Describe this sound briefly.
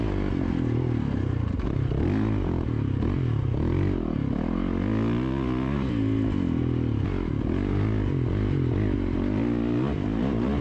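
Yamaha dirt bike engine running hard on a woods trail, its pitch rising and falling constantly as the throttle is worked through the turns, with no let-up.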